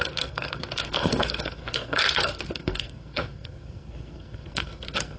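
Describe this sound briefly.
Clear plastic blister packaging crinkling and crackling as it is handled, in irregular bursts with small clicks.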